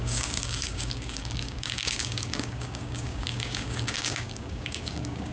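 Crinkly snack wrapper of a nougat bar being twisted and pulled open by hand, in several irregular bursts of crackling.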